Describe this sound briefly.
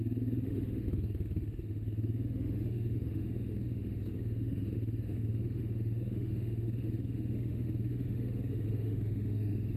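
A 2004 Honda Recon ATV's single-cylinder four-stroke engine runs under throttle as the quad is ridden along a rough dirt trail.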